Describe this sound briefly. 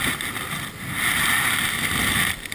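Wind buffeting the microphone in uneven gusts, rising and falling in loudness.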